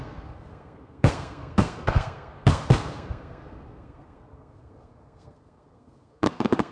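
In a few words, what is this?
fireworks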